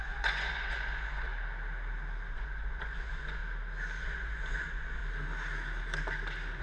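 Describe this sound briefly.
Indoor ice rink during hockey play.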